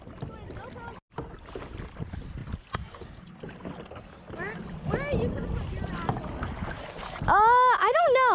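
Wind buffeting the microphone on an open lake, a steady low rumble under everything. A high voice gives a short call in the middle, then a louder wordless call lasting about a second near the end.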